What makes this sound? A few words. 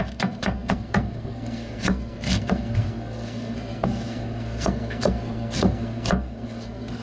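knife chopping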